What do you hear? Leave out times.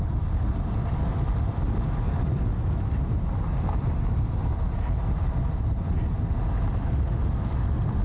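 Motorcycle riding along a gravel road: the engine runs steadily under a loud, low rumble of wind on the microphone.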